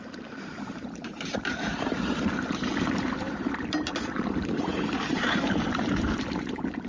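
Beef korma bubbling in a large metal cooking pot while a long metal ladle stirs it, with a few sharp knocks of the ladle against the pot.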